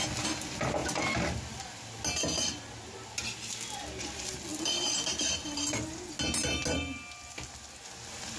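A steel spoon scrapes and clatters against a hot tawa in four or five short bursts as oil is spread over a radish paratha. Under it is a steady sizzle of the paratha frying in oil on full flame.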